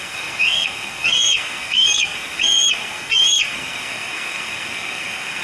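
Bald eagle calling: a series of five short, high, thin whistled chirps, each rising and then cutting off, about two-thirds of a second apart.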